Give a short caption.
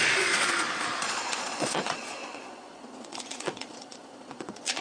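Table saw blade coasting down after a rip cut through a board.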